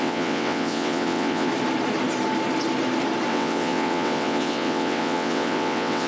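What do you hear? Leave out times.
Semi-automatic facial tissue production line running: a loud, steady machine noise with a constant tone sounding through it and faint scattered ticks.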